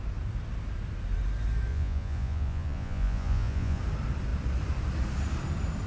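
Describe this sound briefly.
City street traffic din: a steady rumble of cars and engines.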